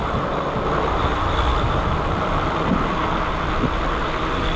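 Steady rush of wind on the microphone and tyre noise from an e-bike being ridden.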